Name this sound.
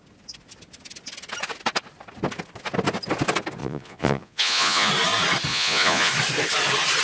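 grinder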